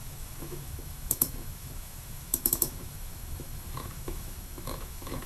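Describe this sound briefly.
Computer mouse clicking.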